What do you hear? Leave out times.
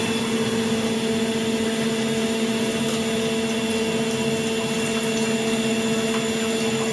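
1988 Mori Seiki MH50 CNC horizontal machining centre running, a steady machine hum made of several held tones over a rushing noise, with coolant pouring over the spindle area.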